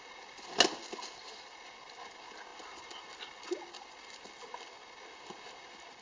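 A terrier and a rooster scuffling together on concrete: scattered light taps and scrapes of feet and claws over a faint steady hiss, with one sharp knock about half a second in and a brief low call about three and a half seconds in.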